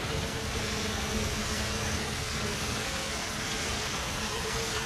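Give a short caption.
Plaza fountain's many small water jets splashing into their basin, a steady, even rush of water.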